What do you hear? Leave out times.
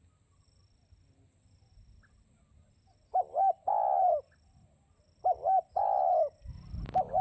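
Spotted dove cooing: repeated phrases of a few low, bending coo notes.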